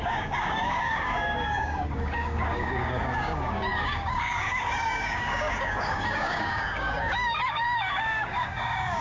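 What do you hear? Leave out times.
Many roosters crowing over one another in a dense, unbroken chorus of overlapping crows.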